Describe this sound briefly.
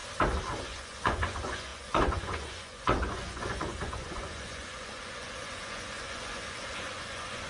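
Vegetables frying in a large pan on a commercial kitchen range, with repeated metallic clanks and scrapes of a utensil against the pan in bursts, over the steady hiss and hum of the kitchen's exhaust hood.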